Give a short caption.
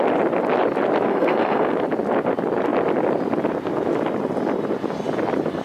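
Twin electric ducted fans of a radio-controlled A-10 model jet whining in flight, the pitch stepping up and down with the throttle.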